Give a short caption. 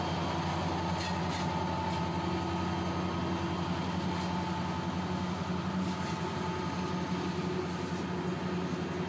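Union Pacific diesel locomotive approaching and passing at the head of a tank train.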